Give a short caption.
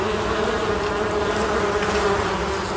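Honeybees of a colony buzzing together in a steady, dense hum.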